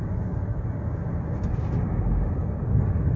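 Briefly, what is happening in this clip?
Car cabin road and engine noise while driving, a steady low rumble.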